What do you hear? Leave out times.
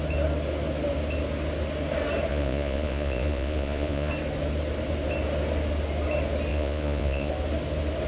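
Xiaomi Mi electric scooter beeping.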